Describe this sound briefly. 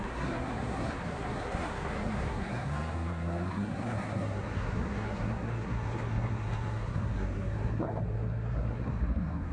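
Off-road 4x4 engines running hard and revving up and down again and again as the vehicles work through deep mud ruts.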